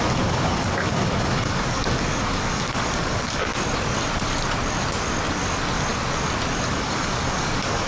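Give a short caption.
Outdoor forest ambience: a steady background hiss with scattered sharp taps and clicks.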